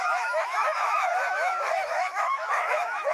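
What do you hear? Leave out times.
A team of Greenland sled dogs yelping and howling all at once, many high, wavering cries overlapping in an excited chorus as a seal is butchered in front of them.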